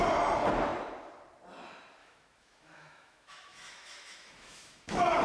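Two heavy slams of wrestlers' bodies onto the ring mat, one right at the start and one about four and a half seconds in, each dying away over about a second.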